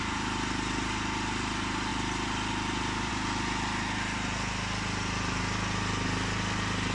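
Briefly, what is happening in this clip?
Zipper ZI-STE8000 generator's single-cylinder four-stroke petrol engine starting on its remote electric start and settling at once into a steady run.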